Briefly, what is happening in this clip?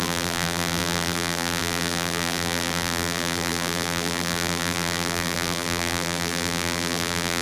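Large waterfall pouring down stepped rock ledges into a plunge pool: a steady, unbroken rush of water that stays even throughout.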